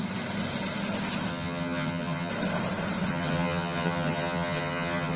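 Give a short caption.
Komatsu PC200 excavator's diesel engine running steadily as it swings and loads a dump truck.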